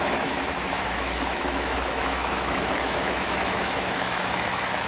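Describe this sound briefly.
Model freight train running past on layout track, its wheels rumbling and clattering over the rails.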